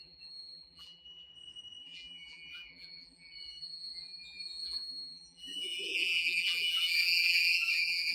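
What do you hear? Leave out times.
Steel wheels of passing BOXNHL freight wagons squealing.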